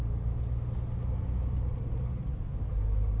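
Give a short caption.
Scania S500 truck's 13-litre straight-six diesel running under way, heard inside the cab as a steady low rumble with road noise.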